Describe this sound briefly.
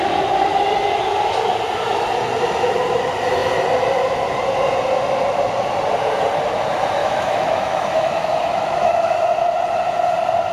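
Red Keikyu electric commuter train departing and accelerating past. Its traction motors whine in several tones that climb slowly in pitch, over the rumble of the wheels.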